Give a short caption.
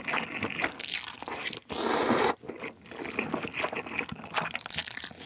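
Close-miked slurping and chewing of spicy jjolmyeon noodles: four loud slurps spread through, with steady wet chewing and small mouth clicks between them.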